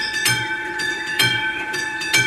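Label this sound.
crossing bell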